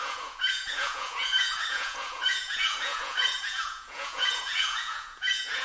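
Plain chachalaca (Ortalis vetula) calling over and over, a steady run of repeated calls coming about once a second.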